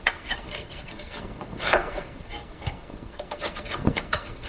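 Shift linkage parts of a VW Cabriolet being handled and fitted together by hand: irregular light clicks and knocks, with some rubbing between them.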